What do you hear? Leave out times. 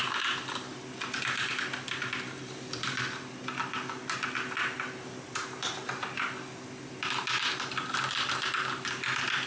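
Typing on a keyboard.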